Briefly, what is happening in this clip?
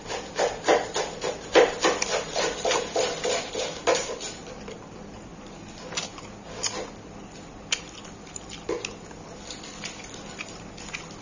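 Someone eating close to the microphone.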